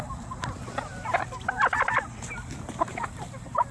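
A mixed flock of free-ranging chickens clucking, with short calls from several birds at once. The calls come in clusters, busiest about two seconds in and again near the end.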